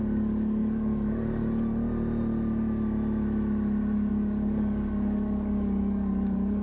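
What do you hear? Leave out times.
ATV engine running at a steady speed, a continuous even drone that holds nearly the same pitch throughout with only slight rises and dips.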